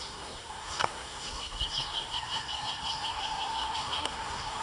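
Songbirds singing: one bird gives a run of about a dozen quick, evenly repeated notes lasting a couple of seconds, among other chirps.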